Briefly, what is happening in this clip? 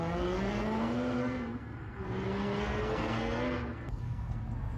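A string of classic American cars and trucks accelerating away one after another. Their V8 engines climb in pitch again and again, with breaks as they shift gears. The first is a 1969 Hurst/Olds with its 455 V8.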